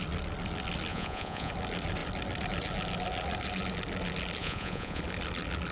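Plastic Strandbeest model walking, its crank-driven legs clattering in a steady run of small clicks over a continuous whirr.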